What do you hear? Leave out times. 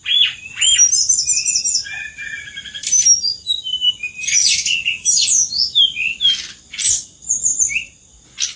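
Caged SRDC (sri rejeki dada coklat) songbird singing a long, rapid run of chirps, trills and short whistled phrases with only brief pauses, over a steady high-pitched tone.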